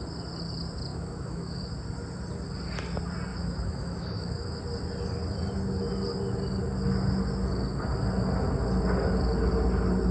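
Insects trilling steadily, high-pitched and continuous. A low rumble underneath grows louder over the second half.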